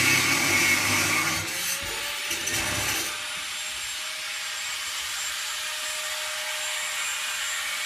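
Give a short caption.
Angle grinder running steadily with a high whine and hiss.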